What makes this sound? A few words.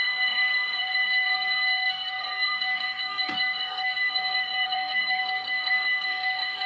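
crossing bells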